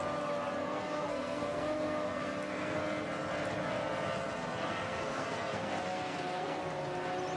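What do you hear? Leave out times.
Outboard engines of 850cc-class race boats running at high revs. Several engine notes overlap and their pitch drifts up and down as the boats run the course.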